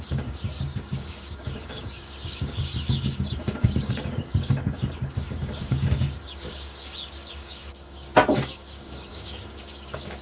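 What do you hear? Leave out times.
Hands pressing, patting and stretching a stack of layered dough on a wooden table: soft, irregular rubbing and patting.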